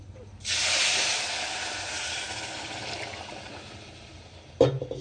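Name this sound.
sizzling pot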